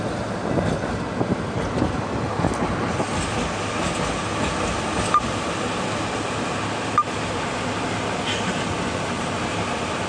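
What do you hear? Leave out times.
Steady road noise of a moving vehicle heard from inside the cabin, with a few small knocks along the way.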